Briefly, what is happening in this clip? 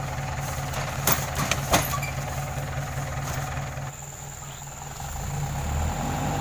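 A lorry's engine idling steadily.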